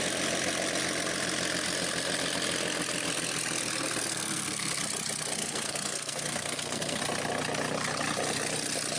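Spitfire fighters' V12 piston engines running at low power as the aircraft taxi past, a steady, fast, pulsing engine note.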